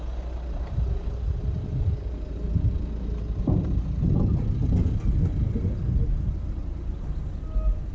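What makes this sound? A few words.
car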